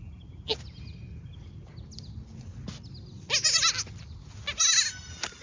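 Newborn goat kid gives a brief sharp sneeze about half a second in, then bleats twice: two loud, quavering cries about a second apart near the end.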